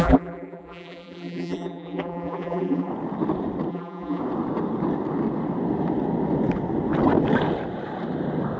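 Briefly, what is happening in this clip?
Rushing whitewater rapids of the Sevier River, with water splashing against a packraft.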